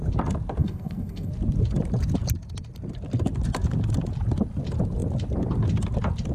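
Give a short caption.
Wind buffeting the microphone, with a run of quick, irregular taps and slaps: freshly caught herring flapping on the sabiki rig against the kayak's plastic hull while they are unhooked.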